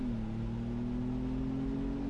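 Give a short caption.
A 2021 Ford Bronco Wildtrak's twin-turbo 2.7 L EcoBoost V6, heard from inside the cabin, pulling hard on a full-throttle 0-60 run with the stock tune.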